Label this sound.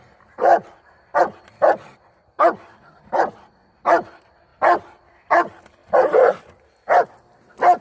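dog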